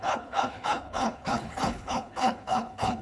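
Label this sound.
laughter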